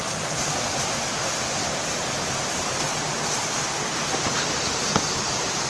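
A steady, even hiss, with a faint tick about five seconds in.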